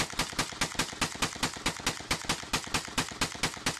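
Rifle firing a rapid, evenly spaced string of shots, about six a second and some two dozen in all, stopping sharply at the end.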